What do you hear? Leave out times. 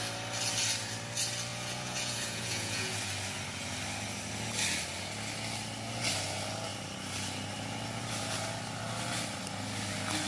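Backpack brush cutters running, their engine pitch wavering up and down as the blades cut through grass and undergrowth, with frequent short ticks of the blades striking vegetation.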